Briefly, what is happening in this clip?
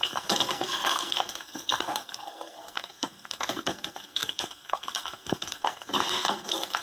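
Potato fingers par-frying in hot oil in a steel kadai: steady, irregular crackling and popping of the oil, with now and then a sharper tap or scrape of a perforated skimmer against the pan as pale, half-cooked fries are lifted out.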